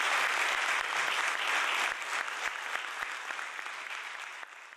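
Audience applauding, a dense patter of clapping that dies away over the last few seconds.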